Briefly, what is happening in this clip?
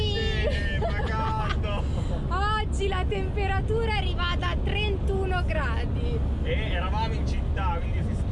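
Steady low rumble of a camper van driving on the road, heard from inside the cab under a woman's talking and laughter.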